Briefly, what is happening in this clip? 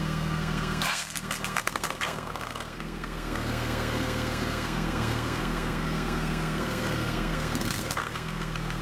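Kubota B2261 compact tractor's three-cylinder diesel engine running steadily while working the front loader.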